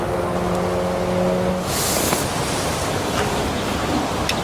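Wind buffeting the microphone in a gale. There is a faint steady hum for the first couple of seconds, a short hiss about two seconds in, and two sharp clicks near the end.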